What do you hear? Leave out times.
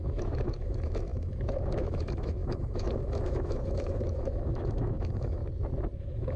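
Wind buffeting the microphone of a handlebar-mounted camera on a hardtail mountain bike rolling down a rocky dirt trail. It makes a loud, steady low rumble, with frequent sharp clicks and rattles from the tyres and bike going over gravel and stones.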